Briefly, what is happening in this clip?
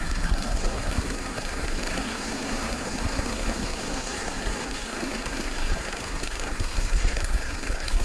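Wind rumbling on a clip-on microphone while riding a bicycle, with faint tyre and bike noise beneath; the rumble rises and falls unevenly.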